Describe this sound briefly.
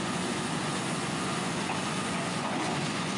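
Long-reach demolition excavator running steadily while its crusher jaw breaks up a concrete building.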